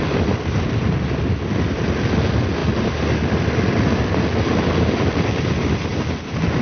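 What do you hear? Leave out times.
BMW R1200GS motorcycle's boxer-twin engine running at road speed, with wind rushing over the microphone.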